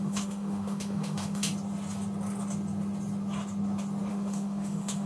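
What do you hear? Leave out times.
Paper crinkling and creasing in short scattered clicks as a small square of craft paper is folded by hand, over a steady low hum.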